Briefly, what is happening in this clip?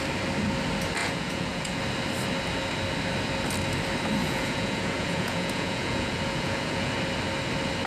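Light clicks and knocks of plastic parts being handled while a loose pulley is refitted in the paper path of an Epson L130 inkjet printer, over a steady background hum.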